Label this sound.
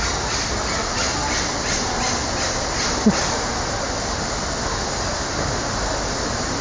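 ambience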